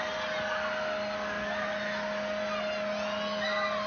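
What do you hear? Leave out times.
Thrill-ride machinery running with a steady two-note hum, and many riders screaming and shouting over it.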